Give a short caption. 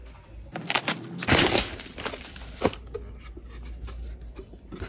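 Small plastic building bricks being handled and pressed together.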